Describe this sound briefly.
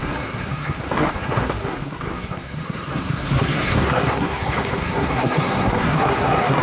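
Honda CB150X single-cylinder motorcycle under way in traffic: the engine runs under wind and road noise that swell and fade.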